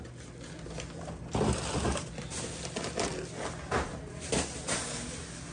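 A plastic bag crinkling and rustling as it is handled, in a string of sharp bursts, the loudest about four seconds in.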